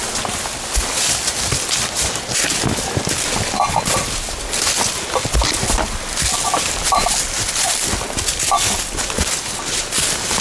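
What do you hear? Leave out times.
Footsteps of hikers under heavy backpacks on a rough forest trail: irregular boot crunches and snaps on twigs, roots and leaf litter, with rustling of packs and brush. A few short pitched sounds come through now and then.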